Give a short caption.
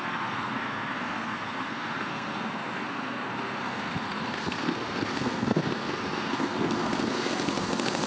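Small piston engine of a fixed-wing UAV buzzing steadily as the aircraft lands and rolls along the runway.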